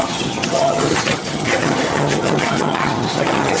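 Several people talking indistinctly over short scratching strokes of a hand tool cutting through foam insulation board.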